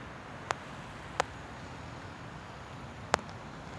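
Steady low background noise with three short, sharp clicks: one just under a second in, another about half a second later, and a third near the end.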